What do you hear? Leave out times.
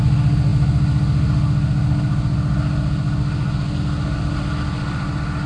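Diesel locomotive engine drone, steady and low, fading slowly as the locomotive moves away.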